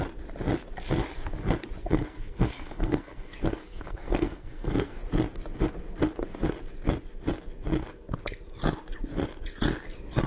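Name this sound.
ice chewing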